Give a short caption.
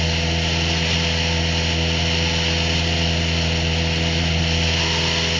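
Cessna 182H's six-cylinder Continental O-470 engine and propeller running steadily, heard from outside the airplane.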